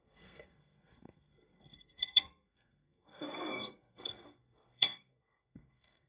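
Metal cake server clinking and scraping against a ceramic plate as a slice of cake is set down: a sharp ringing clink about two and a half seconds in, a longer scraping sound just after, and another clink about five seconds in.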